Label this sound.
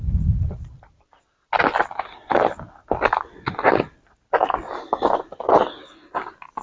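footsteps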